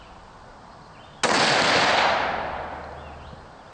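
A single rifle shot from a Tikka UPR in 6.5 Creedmoor about one and a half seconds in, its report fading away in a long echo over about two seconds.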